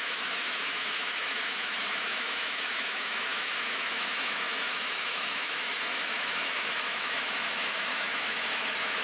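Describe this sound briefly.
Steam hissing steadily and loudly from the standing Royal Scot class 4-6-0 steam locomotive 46100, venting around the cab side.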